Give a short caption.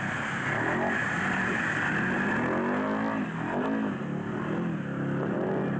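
Can-Am ATV engines running under load through deep water, with water splashing.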